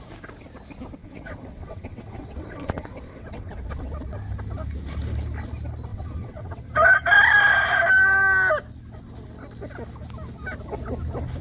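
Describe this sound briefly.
Free-range chickens clucking as they feed.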